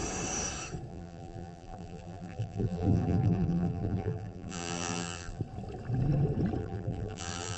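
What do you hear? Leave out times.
Scuba diver breathing through a regulator underwater.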